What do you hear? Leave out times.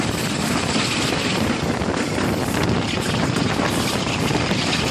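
British Rail Class 45 diesel locomotive's Sulzer twin-bank engine running under power, heard from the carriage behind it with heavy wind buffeting on the microphone. The sound stays loud and steady throughout.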